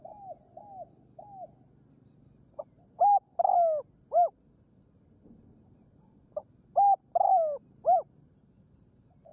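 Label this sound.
dove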